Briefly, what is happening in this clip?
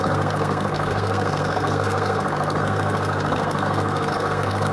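Steady low mechanical hum of an aquarium air pump, throbbing in a slow, even beat.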